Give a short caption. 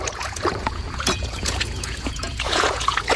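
Large blue catfish flopping and thrashing in wet mud and shallow water, making irregular wet slaps and splashes.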